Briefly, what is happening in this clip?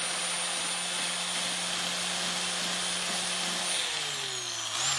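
Angle grinder with a sanding disc grinding down a cured fibreglass repair, the motor running at a steady high speed with a high whine over the grinding noise.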